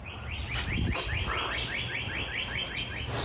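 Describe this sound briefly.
Birds singing outdoors: a fast trill of repeated chirps that comes several times over. A few faint sharp knocks sound among them.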